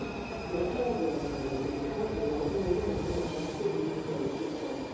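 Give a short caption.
Breda 2000-series Washington Metro train pulling into the station and slowing as it rolls along the platform. A steady high whine sits over wavering mid-pitched wheel and brake tones.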